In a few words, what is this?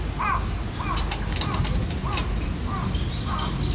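crow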